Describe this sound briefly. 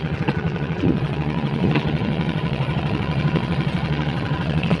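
Small fishing boat's engine running steadily at a constant speed, a fast, even low chugging that does not change.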